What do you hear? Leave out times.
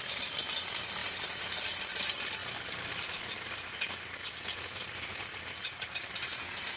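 Grass cutter driven by an old washing machine motor, spinning a nylon trimmer line: a low steady motor hum under a dense crackling hiss as the line cuts through grass.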